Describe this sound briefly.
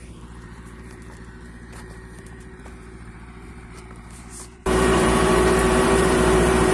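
Ursus C-360 tractor's four-cylinder diesel engine running steadily under load while pulling a plough. It jumps abruptly in level.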